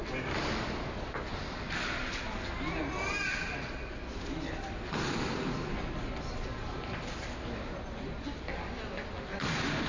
Sun Yat-Sen Memorial Hall - Guard ceremony
In the hall of the Guard ceremony, Sony PCM D50 + Soundman OKM II
Taipei City, Taiwan